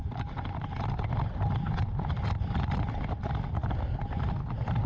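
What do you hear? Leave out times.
A rapid, irregular run of sharp clicks and knocks over a steady low rumble.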